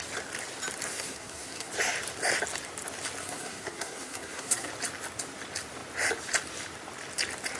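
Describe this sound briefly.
Eating a shaobing flatbread sandwich filled with egg, sausage and pork tenderloin: chewing and biting, with irregular crisp clicks and crunches and a few louder bites spread through.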